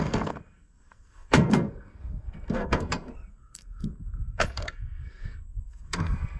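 Metal parts of an air-conditioning unit clanking and knocking as it is pulled apart for scrap: a string of sharp clatters and knocks, the loudest right at the start, some with a short metallic ring.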